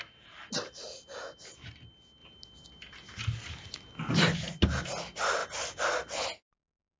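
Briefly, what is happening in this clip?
A person gasping sharply.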